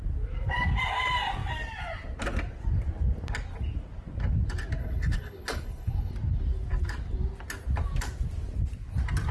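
Scattered light clicks and taps of a ground wire's eyelet terminal and bolt being handled and fastened to the car body. A rooster crows once about a second in, lasting about a second and a half, the loudest sound.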